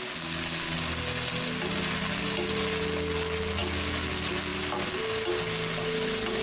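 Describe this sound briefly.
Chicken pieces with garlic and chili sizzling steadily in oil in a nonstick wok, stirred and turned with a wooden spatula.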